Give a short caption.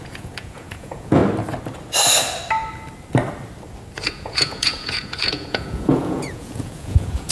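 Handling sounds from a scuba regulator's first stage and A-clamp yoke on a cylinder valve: scattered knocks and clunks of metal and plastic parts.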